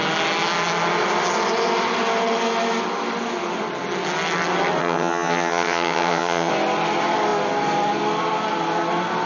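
A pack of four-cylinder dirt-track stock cars racing together. Many engines run hard at once, their overlapping pitches rising and falling as the cars go through the turns.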